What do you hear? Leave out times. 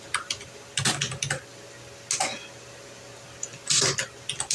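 Computer keyboard keys being typed, scattered single key clicks and short quick runs of keystrokes, faint.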